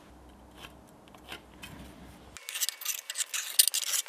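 A marking tool scratching across a steel plate: faint light ticks at first, then, from about two and a half seconds in, a run of short, sharp scratches.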